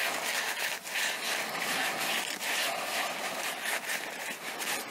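Paper towel rubbed over a zinc-plated steel Tema coupler, wiping off the residue left from scrubbing off corrosion: faint, repeated rubbing strokes, with a light click a little past the midpoint.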